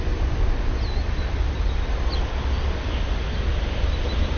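Outdoor background of wind rumbling on the microphone, with a few faint, short bird chirps.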